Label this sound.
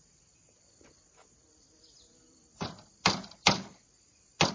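hand saw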